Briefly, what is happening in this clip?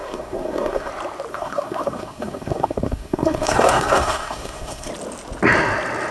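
A hooked chub splashing at the water's surface beside an inflatable packraft as it is played in and netted.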